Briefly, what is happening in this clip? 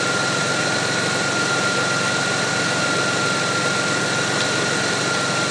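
Chevy Venture's electric radiator cooling fans running, over its 3.4 L V6 idling with the AC on: a steady rush of air with a constant high whine.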